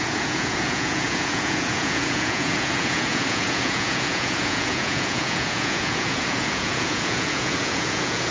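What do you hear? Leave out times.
Waterfall pouring over a low stone weir, a steady rushing of water.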